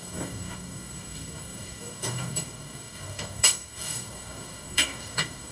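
Sharp knocks and clanks of tools and metal during tyre-changing work, about six in all, the loudest and most ringing one near the middle. A short hiss follows it, over a steady background hiss.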